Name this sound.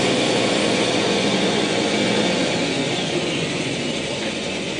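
bandsaw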